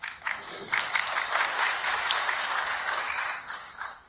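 Audience applauding: a few scattered claps at first, swelling into steady applause about a second in, then dying away near the end.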